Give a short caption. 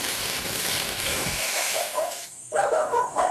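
Pressurised gas hissing out of an air-conditioner's refrigerant piping in two bursts as the lines are flushed.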